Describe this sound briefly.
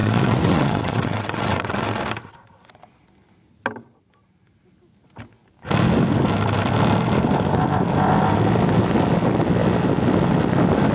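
RC airplane's motor and propeller running right beside the microphone, heard from the iPod strapped to the airframe.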